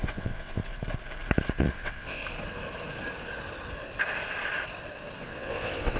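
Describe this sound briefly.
Skateboard wheels rolling over pavement, a steady rumble broken by irregular sharp clacks as they cross cracks and seams.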